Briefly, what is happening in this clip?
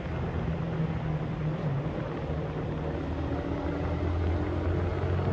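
Yamaha R15 V2's single-cylinder four-stroke engine running under way inside a road tunnel, over a steady rush of road and wind noise.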